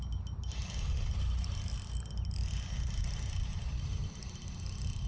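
Shimano Stradic 2500 spinning reel being cranked steadily to retrieve a lure, a faint mechanical whirring and ticking from its gears, over a low steady rumble.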